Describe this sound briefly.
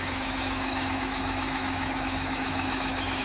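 Sinotruk HOWO heavy truck's diesel engine idling, with a strong steady hiss over it.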